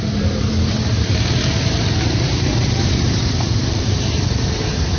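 Motorcycle and scooter engines running along the road, a steady low drone of street traffic.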